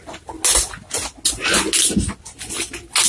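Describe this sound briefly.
Irregular crisp crunches and wet mouth clicks of someone eating raw leafy greens with rice by hand, mixed with the rustle of fresh leaves being picked up and rolled.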